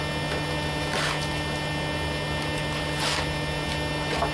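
Steady electrical mains hum, with two faint, brief paper rustles from a photo being handled, about a second in and just past three seconds.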